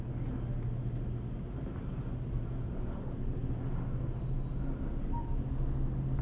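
Steady low hum of traffic and an idling vehicle engine, with no distinct events.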